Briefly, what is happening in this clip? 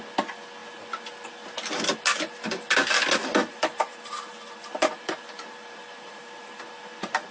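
Household items being handled and set down on a counter.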